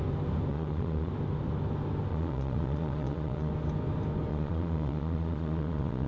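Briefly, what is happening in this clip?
Mercedes-Benz E 300 S213's four-cylinder turbo engine pulling hard at high speed, heard from inside the cabin, with tyre and wind noise underneath.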